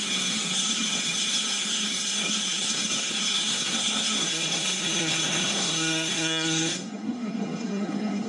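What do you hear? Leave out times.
AC TIG welding arc on aluminium diamond plate.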